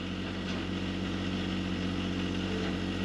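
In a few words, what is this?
tractor engine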